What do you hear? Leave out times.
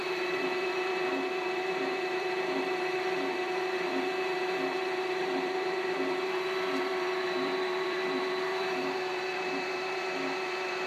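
Harrison M500 centre lathe running with its chuck spinning.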